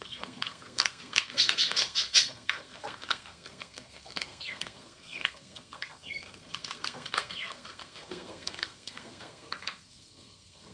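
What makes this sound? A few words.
food packet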